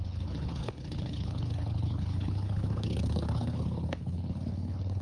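An engine running close by with a steady low hum, cut by three sharp firework cracks: about half a second in, about four seconds in, and near the end.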